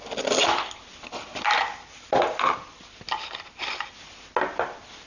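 Hands handling a small cardboard gift box and pulling a paper insert out of it: about six brief scrapes, rubs and light knocks of card against card and fingers.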